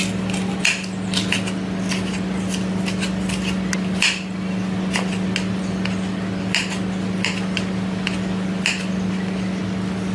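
Kitchen knife striking a wooden cutting board while slicing green chilies and baby corn: sharp, irregular knocks about a second apart. A steady low hum runs underneath.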